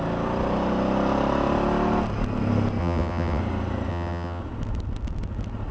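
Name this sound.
motorcycle engine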